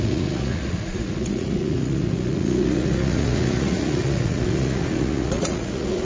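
A running engine's steady low hum, with two faint clicks, about a second in and again about five seconds in.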